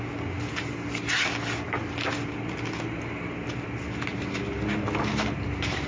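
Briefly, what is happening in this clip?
Paper rustling and crackling in short bursts as sketchbook pages are handled and turned.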